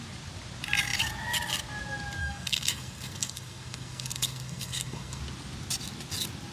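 Light metallic clinks and knocks from cooking utensils at odd moments, with a short high scraping squeal about half a second in, over a steady low hum.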